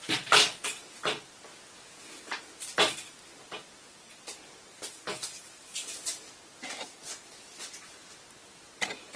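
Irregular clicks, knocks and rustles from handling a Roman blind and its top rail on a table, the loudest few near the start and about two and a half seconds in.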